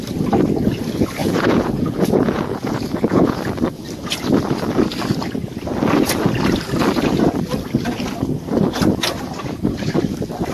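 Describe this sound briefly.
Wind gusting on the microphone over water lapping at a small open boat's hull, with a few light knocks.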